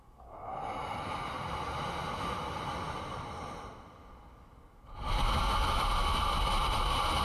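Slow, heavy human breathing: a long, softer breath, then after a brief pause a louder, longer one.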